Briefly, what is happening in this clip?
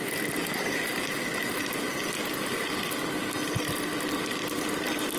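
Steady rush of flowing river water around an anchored inflatable boat, with a few faint steady high tones and occasional small ticks.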